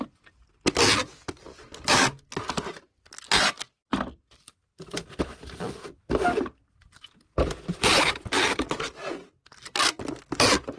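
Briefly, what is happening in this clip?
Small bubble wrap rustling and a cardboard shipping box scraping as an item is wrapped and packed, in irregular bursts with short pauses.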